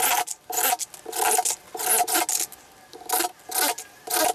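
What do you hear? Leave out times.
Cordless impact driver driving screws into SPF softwood.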